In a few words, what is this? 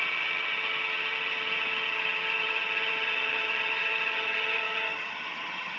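model train horn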